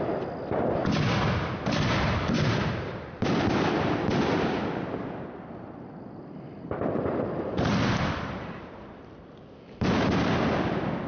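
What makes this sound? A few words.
fireworks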